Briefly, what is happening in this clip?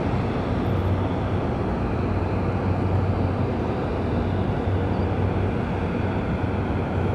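Steady distant jet engine noise from an airliner taxiing at an airfield: an even rush with a low hum underneath, unchanging throughout.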